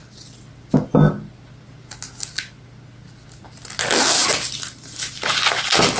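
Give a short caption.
A few light clicks and one knock as a knife works at the plastic shrink-wrap on a CD digipack.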